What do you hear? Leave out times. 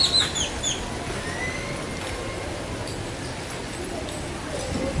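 A bird singing.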